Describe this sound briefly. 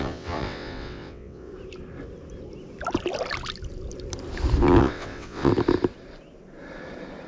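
Water splashing and sloshing against the side of a boat, with sharp knocks on the hull, as a hooked musky thrashes at the surface beside the boat.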